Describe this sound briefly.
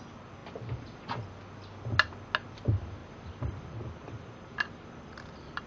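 Tools and metal air fittings handled on a workbench: scattered light clicks and knocks.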